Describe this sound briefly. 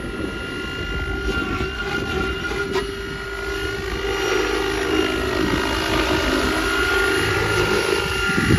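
SAB Goblin Mavraken 800-size RC helicopter flying, its rotor and drivetrain whine bending up and down in pitch as it manoeuvres.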